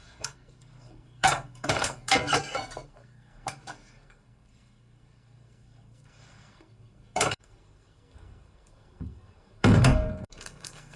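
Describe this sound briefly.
A steel ladle clanks and scrapes against a stainless steel wok in repeated bursts as vegetables are stir-fried and tossed, with a faint sizzle underneath.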